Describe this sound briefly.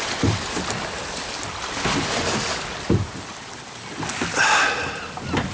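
Oars working a small wooden rowboat.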